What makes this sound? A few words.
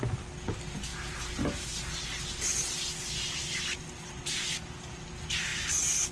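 aerosol spray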